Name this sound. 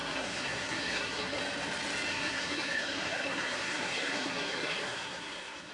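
freight train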